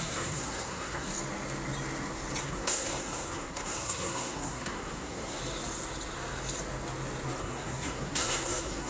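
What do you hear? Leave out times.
Stainless steel utensil workshop machinery: a hydraulic press and other machines running with a steady low hum, over frequent metallic clinks and clatter of steel bowls and an on-and-off hiss.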